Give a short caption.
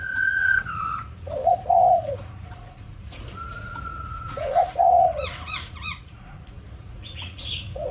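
A dove cooing.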